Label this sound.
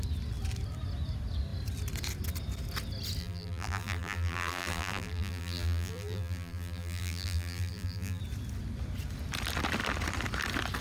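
plastic bag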